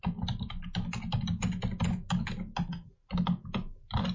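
Typing on a computer keyboard: a quick, uneven run of key clicks, with a short pause a little past halfway.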